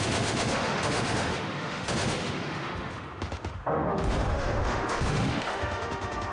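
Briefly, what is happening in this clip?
Bursts of rapid automatic gunfire, the shots running together.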